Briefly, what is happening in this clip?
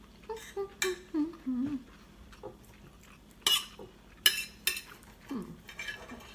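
Knives and forks clinking and scraping on ceramic dinner plates as roast beef is cut and eaten, in scattered sharp clicks.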